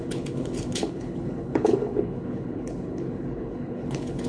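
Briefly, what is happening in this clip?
Small knife cutting into a crisp green apple held in the hand, in short clusters of crunchy clicks and scrapes.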